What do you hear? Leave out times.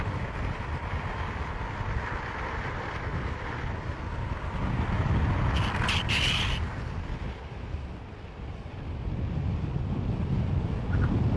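Wind buffeting the microphone of a downhill longboarder at speed, over the steady rolling roar of longboard wheels on asphalt.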